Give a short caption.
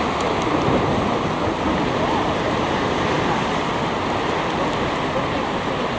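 Ocean surf churning and foaming, a steady rush of breaking water.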